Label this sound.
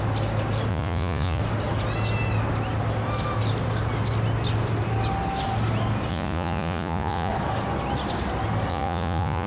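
wolf pup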